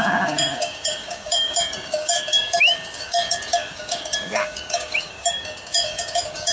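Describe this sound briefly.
Bells of a grazing sheep flock clinking and ringing continuously, with a few short bleats now and then.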